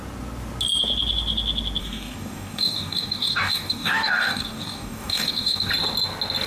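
Male budgerigar chattering in a rapid, buzzy, pulsing trill with short falling chirps, starting about a second in and coming in stretches. In among the chatter he mimics speech, the Kansai-dialect 'ねえへん'.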